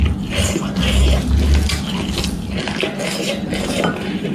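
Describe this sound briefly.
Eating by hand from a steel plate of curried snails and rice: snail shells click and scrape against the plate and each other as the fingers gather food, with chewing in between. The clicks come irregularly, many of them sharp and close.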